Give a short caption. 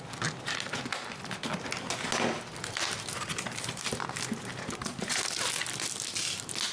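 Clear plastic shrink wrap being torn and peeled off a cardboard graphics card box, crinkling and tearing with many sharp, irregular crackles.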